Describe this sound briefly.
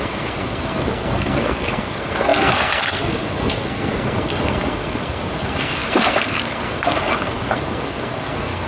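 Water splashing in a lake.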